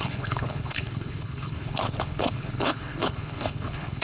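A person chewing food close to the microphone, with several short wet mouth smacks spread through the few seconds.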